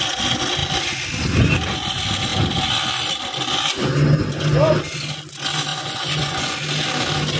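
A high steady hiss for the first half, then the steady, slightly pulsing hum of a crane hoist or winch motor starting about four seconds in, with a lattice steel crane section hanging on the hook.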